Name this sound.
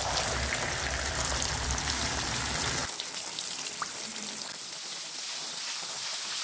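frying fish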